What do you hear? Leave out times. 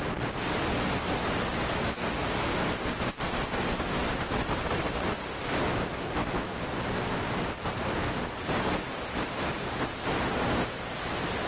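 Loud, steady rush of airflow over the onboard camera's microphone on a Multiplex EasyStar 2 RC plane in flight.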